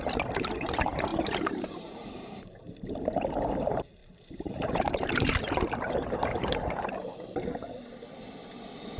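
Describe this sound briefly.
Scuba regulator breathing heard underwater.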